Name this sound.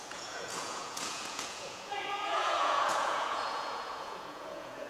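badminton racket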